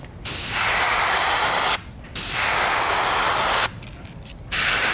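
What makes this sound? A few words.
airbrush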